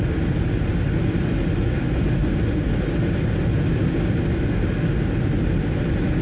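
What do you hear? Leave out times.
Steady road and tyre noise from a car driving at highway speed on a wet road, heard from inside the cabin.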